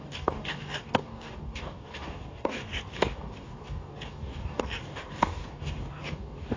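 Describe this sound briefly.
Tennis rally on a clay court.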